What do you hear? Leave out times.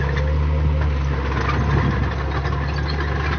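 Mini crawler bulldozer's diesel engine running steadily as the machine pushes dirt, with occasional clanks and rattles from its tracks and blade.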